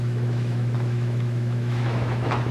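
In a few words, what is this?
hum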